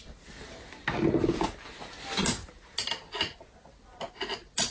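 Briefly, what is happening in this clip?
Small metal clicks and taps from hands working the steel parts of a Schaublin 70 lathe's milling attachment.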